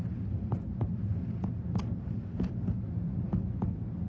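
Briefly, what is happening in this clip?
Finger-on-finger chest percussion.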